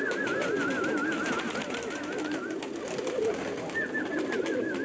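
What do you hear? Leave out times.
A flock of domestic sport pigeons cooing, many at once, with scattered clicks.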